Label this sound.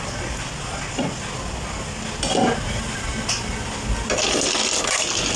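stirring pot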